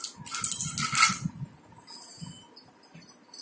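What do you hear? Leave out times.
Plastic toy play-kitchen being handled: light clicks and knocks as a utensil is hung on its hooks and parts are touched and moved.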